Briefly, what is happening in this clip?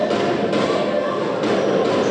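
Volleyball rally in an echoing indoor sports hall.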